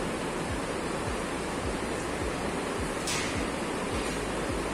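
Steady loud rushing noise, with a faint low thud repeating about twice a second. About three seconds in, a short, sharp, bright scrape comes as a long steel bar is lifted and handled.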